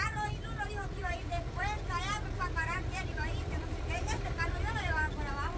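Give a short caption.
Steady low rumble of a truck driving on a dirt road, heard from its open cargo bed, with people's voices talking over it.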